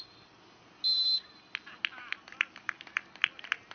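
Referee's whistle: a short toot at the start, then a louder, longer blast about a second in, stopping play. It is followed by a quick, irregular string of short sharp sounds.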